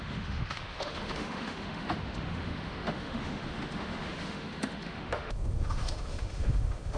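Canoe paddle strokes in shallow water, with drips and small splashes as the blade dips and lifts. About five and a half seconds in, the sound changes abruptly to wind buffeting the microphone, with water lapping and dripping.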